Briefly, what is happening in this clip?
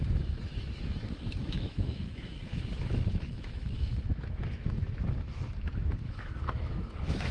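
Wind buffeting an action camera's microphone over the rumble of mountain-bike tyres on a dirt singletrack, with scattered rattles and knocks from the bike over roots and bumps.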